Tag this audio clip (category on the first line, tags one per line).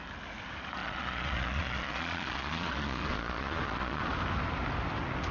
Soundscapes > Urban
Cars
Road
Transport